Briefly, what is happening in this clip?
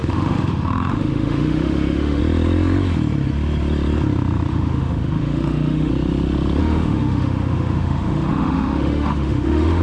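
Single-cylinder four-stroke dirt bike engine, a Honda CRF250RX, running under load while being ridden. Its note rises and falls over and over as the throttle is opened and closed.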